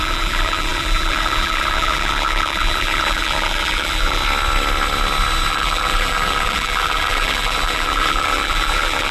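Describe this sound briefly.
Radio-controlled helicopter UAV flying with a 1.5 kg payload slung beneath it, its main rotor and power unit running with a steady whine.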